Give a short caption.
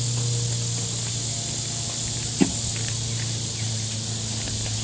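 Steady high-pitched insect chorus over a low steady hum.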